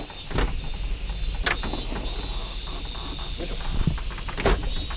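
Insects droning steadily at a high pitch, with short splashes and knocks from a hooked black bass thrashing at the surface beside a boat, the loudest about four seconds in.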